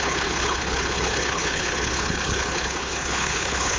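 Peterbilt 335 truck's diesel engine idling steadily, heard close up in the open engine bay.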